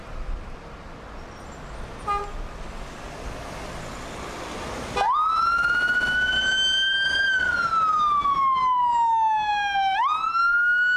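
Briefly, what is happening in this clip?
Road traffic.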